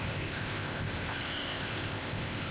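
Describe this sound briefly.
Double-stack intermodal freight cars rolling past on the rails: a steady low rumble of steel wheels on track, with clickety-clack.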